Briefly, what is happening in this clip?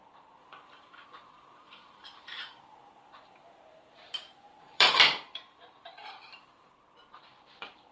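Metal spoon clinking against a bowl while a thick walnut, cocoa and honey filling is worked.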